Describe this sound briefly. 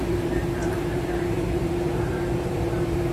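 Steady machine hum: one constant mid-pitched tone over a low rumble and hiss, with no change.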